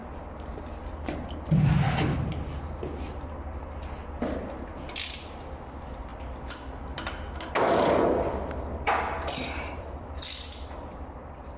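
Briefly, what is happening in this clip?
Ratchet wrench clicking in short runs as bolts on a high-voltage cable termination head are tightened.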